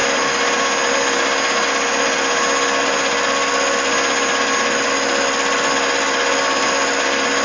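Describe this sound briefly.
Home-movie film projector running steadily, its motor and film mechanism making a continuous mechanical whir.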